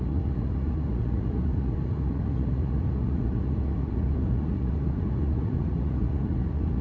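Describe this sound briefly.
Steady low cabin rumble of a Boeing 737 MAX 8 on approach, its CFM LEAP-1B engines and the rush of air over the wing with the flaps extended, heard from a window seat over the wing. The sound stays at one level throughout.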